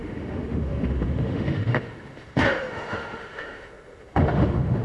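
Skateboard wheels rolling on stone paving, then the tail popping about two seconds in and the trucks slamming onto a metal handrail, which rings as the board grinds down it. A hard landing just under four and a half seconds in, then the wheels rolling away.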